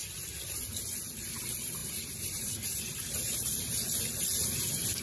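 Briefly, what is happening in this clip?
Tap water running steadily into a stainless steel sink while hands rinse raw meat under the stream.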